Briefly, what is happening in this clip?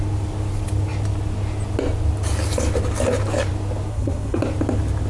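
Kitchen bottles and utensils being handled around a small bowl.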